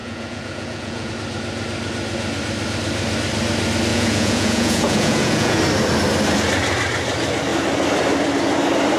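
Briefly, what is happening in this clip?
Amtrak train passing at speed behind a diesel locomotive.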